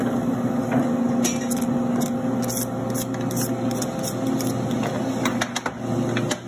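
A metalworking machine's motor hums steadily while a steel wood-chipper knife is handled in its jig on the steel table, with sharp metallic clicks and knocks from about a second in.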